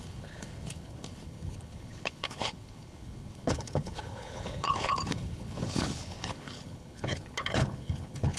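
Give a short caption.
Large kitchen knife cutting into a grilled fish and knocking on a wooden serving board.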